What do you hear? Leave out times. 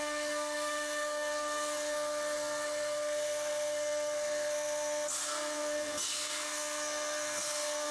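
The two 3-horsepower router motors of a CSR-700 automatic stair trencher running at high speed with a steady whine, trenching a wooden stair stringer. Several bursts of louder cutting noise come as the bits bite into the wood.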